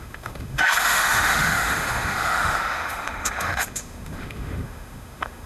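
Traxxas Slash 4x4 RC truck with a Castle 2200 kV brushless motor on 6S, rolling for about three seconds: a rushing scrape of the tyres with a motor whine that falls as the truck slows, then a few light clicks.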